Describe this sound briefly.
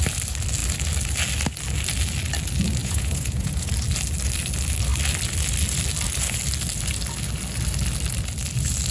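Bread and patties frying on an iron skillet over a wood fire: a steady sizzling hiss with a low rumble underneath, broken by two very brief dropouts.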